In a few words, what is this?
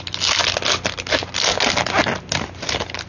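foil wrapper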